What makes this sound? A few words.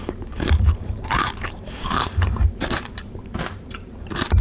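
pork crackling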